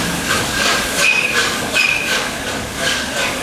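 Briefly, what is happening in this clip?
LNER A4 steam locomotive No. 4464 Bittern hissing steam.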